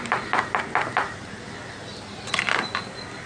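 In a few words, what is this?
spoon stirring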